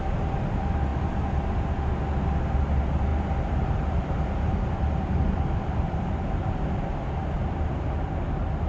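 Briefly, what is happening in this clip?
Cabin driving noise of a Hyundai Staria Lounge with the 2.2-litre diesel, cruising at about 80 km/h through a road tunnel: a steady low rumble of tyres, engine and wind, with a faint steady hum above it.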